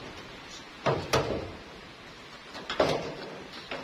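Steady hiss of light rain, broken by several sharp knocks: two close together about a second in, one around three seconds and one near the end.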